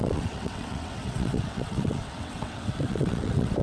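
Wind buffeting the microphone in irregular low gusts, over a steady low rumble.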